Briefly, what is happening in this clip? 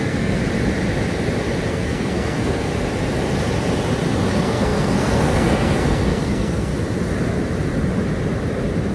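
Sea surf breaking and washing up a sandy beach: a continuous deep rushing wash.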